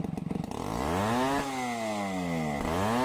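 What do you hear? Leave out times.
A Stihl 070 two-stroke chainsaw rip-cutting lengthwise through a log to mill it into planks.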